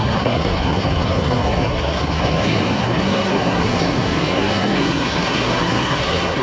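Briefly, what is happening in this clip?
410 sprint car's methanol V8, heard from the cockpit at racing speed.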